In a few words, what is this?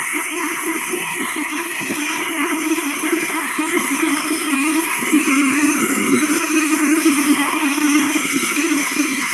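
tractor engine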